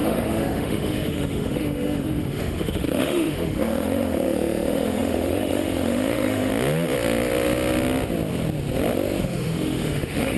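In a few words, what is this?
dirt bike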